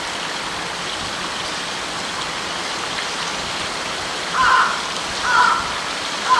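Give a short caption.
Steady rush of flowing water in a polar bear enclosure's pool.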